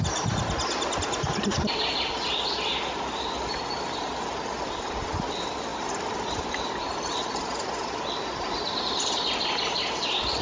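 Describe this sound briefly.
Eurasian three-toed woodpecker nestlings begging from inside the nest hole.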